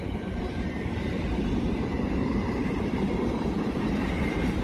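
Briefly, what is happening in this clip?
Freight cars of a mixed manifest train (tank cars, an autorack, boxcars) rolling past at a grade crossing: a steady, even rumble of steel wheels on the rails.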